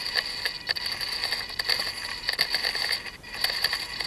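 Swashplate servos of a flybarless 450-size RC helicopter buzzing with a steady high whine and quick irregular ticks as the gyro drives corrective swash movement while the heli is tilted by hand.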